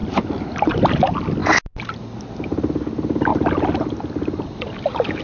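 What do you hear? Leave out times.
Kayak paddle strokes through calm water: the blades dip and pull on alternating sides.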